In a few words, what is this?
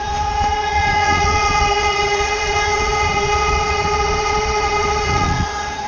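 air pump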